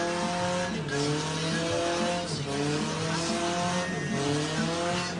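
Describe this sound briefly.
Honda car's engine revving hard during a burnout.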